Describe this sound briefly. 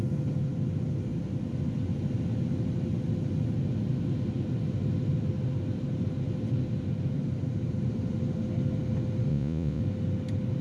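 Boeing 737 cabin noise during the climb after takeoff.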